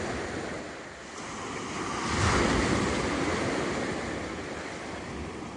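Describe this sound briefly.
Waves breaking on the beach.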